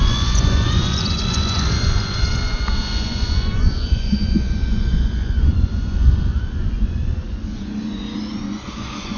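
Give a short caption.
Electric motor and propeller of an E-Flite 1.2 m P-47 Thunderbolt RC model flying on a 3-cell battery.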